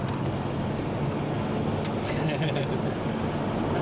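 Steady engine and tyre noise inside a car driving on a wet road.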